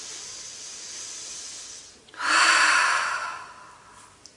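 A woman's deep breath: a long quiet in-breath, then a loud breathy out-breath about two and a half seconds in, lasting about a second.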